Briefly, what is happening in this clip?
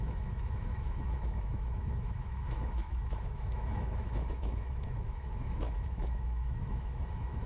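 Riding noise picked up by a camera on a moving bicycle: a steady low rumble of tyres on asphalt and wind buffeting the microphone.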